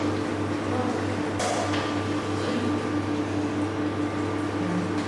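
Steady electric hum of running kitchen machinery, with a sharp metallic clack about one and a half seconds in from a stainless deep-fryer lid being handled. The low part of the hum drops away near the end.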